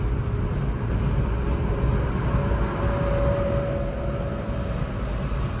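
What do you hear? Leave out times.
Road and wind noise heard inside the cabin of a Chevrolet Bolt EV driving at highway speed, with no engine sound.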